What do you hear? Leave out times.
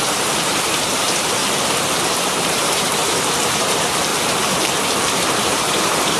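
Steady, even hiss of noise that does not change.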